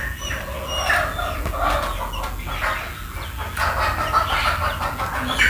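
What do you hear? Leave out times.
A flock of young chicks cheeping continually with many short, overlapping high calls, mixed with scattered sharp clicks and taps as they peck at a grain feed tray, over a steady low hum.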